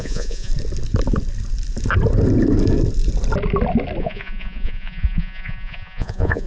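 Underwater sound through a camera housing: muffled water sloshing and gurgling, with scattered clicks and knocks as the diver handles a speared dogtooth tuna.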